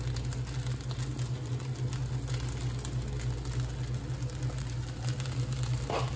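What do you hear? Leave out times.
Rice frying quietly in a carbon-steel wok over a gas flame, with faint scattered crackles over a low steady hum.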